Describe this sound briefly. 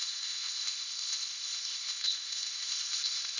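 Floured chicken breast strips sizzling steadily in hot olive oil in a non-stick frying pan, with scattered small crackles.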